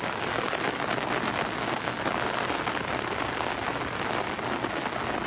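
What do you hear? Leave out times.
Steady rain falling, an even hiss throughout.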